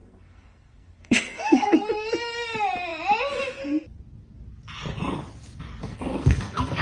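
A toddler laughing loudly for about two and a half seconds, starting a second in. After that comes a rougher, noisier stretch from a small dog snarling.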